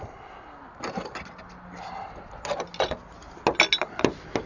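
Scattered metallic clinks, rattles and knocks, thickest about two and a half to four and a half seconds in, as someone climbs the back of a semi truck's steel sleeper cab and handles the tarp's fastenings.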